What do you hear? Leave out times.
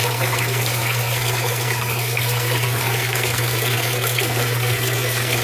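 Water from an aquarium filter outlet trickling and splashing steadily into a tub of water, over the steady low hum of the filter pump.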